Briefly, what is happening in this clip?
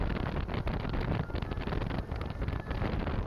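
Heavy wind buffeting on the microphone over the steady rumble of road traffic, including a tour bus moving slowly toward the roadside. No horn is sounding.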